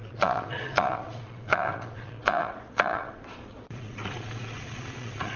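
Five crisp crunches of raw vegetable in about two and a half seconds. Then a soft, steady sizzle of chopped onion and celery sweating in a stainless stock pot.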